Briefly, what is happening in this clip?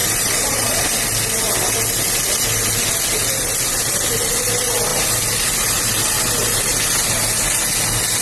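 Flux-cored arc welding.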